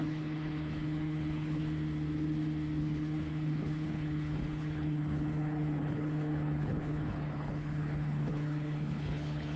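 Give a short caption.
A 20 hp Evinrude two-stroke outboard runs at steady cruising speed on a small hydroplane, its pitch held even throughout, under a hiss of water and spray rushing along the hull.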